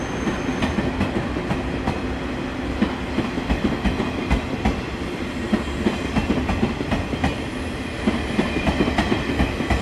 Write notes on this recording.
Beside the railway, Train traveling through, Sony Hi-MD MZ-RH1, Rode NT4